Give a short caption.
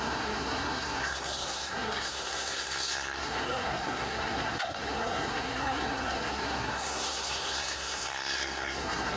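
A spindle moulder's motor running steadily.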